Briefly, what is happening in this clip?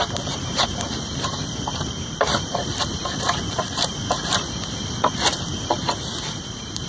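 A knife shaving and scraping bark off a wooden stick being made into a tool handle, mixed with the irregular crackle and pops of a campfire. A steady high-pitched whine runs underneath.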